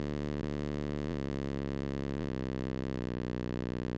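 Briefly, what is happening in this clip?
Four Vibe BlackDeath 15-inch car-audio subwoofers in a van playing very loud, deep, sustained bass notes.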